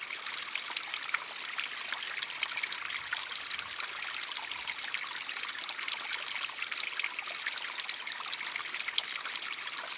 A small waterfall, White Sea, Russia - A small waterfall.
A small waterfall.
Небольшой водопад, стекающий с Зимних гор.
June 2014